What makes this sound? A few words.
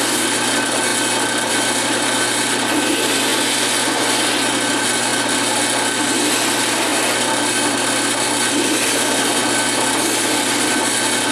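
drill press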